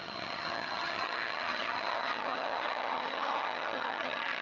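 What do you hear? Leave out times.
Small twin-engine business jet taking off at full power and climbing away.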